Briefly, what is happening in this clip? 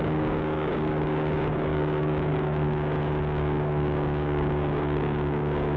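Lambretta GP scooter's single-cylinder two-stroke engine running on the move.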